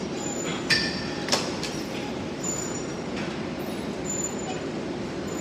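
Weight-room background noise: a steady hum of the room, broken a little over half a second in by two sharp metal clanks of gym weights about half a second apart, the first ringing briefly.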